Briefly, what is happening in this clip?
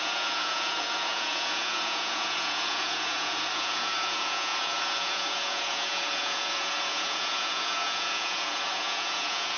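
Roomba robot vacuum running on a pool table: a steady whir from its motors and brushes.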